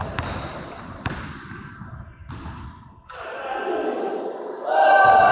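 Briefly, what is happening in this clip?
A few sharp knocks or thuds with short high-pitched chirps.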